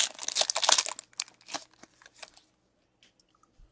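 Foil wrapper of a trading card pack being torn open and crinkled by hand. The crackling is densest in the first second, thins out over the next second and a half, then stops.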